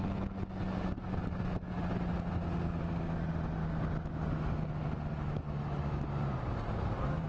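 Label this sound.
motorcycle engine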